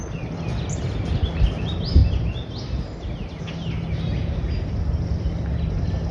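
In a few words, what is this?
birds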